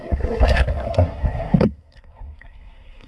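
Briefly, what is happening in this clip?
Swimming heard underwater through a GoPro's waterproof housing: muffled churning and bubbling of water with a low rumble.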